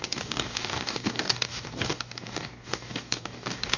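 Clear plastic zip-top bag crinkling and rustling irregularly as a gloved hand works inside it among damp peat moss.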